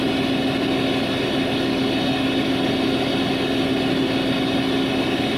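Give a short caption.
Diesel passenger train running past close by, its wheels and engine loud with a low drone.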